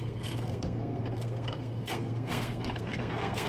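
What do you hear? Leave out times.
Clear plastic transfer tape crackling and clicking as it is peeled back off vinyl lettering on a 3 ft latex balloon, with hands rubbing the balloon skin.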